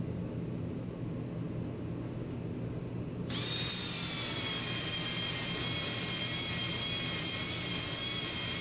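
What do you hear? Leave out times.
A steady low hum.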